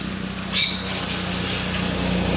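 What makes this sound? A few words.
engine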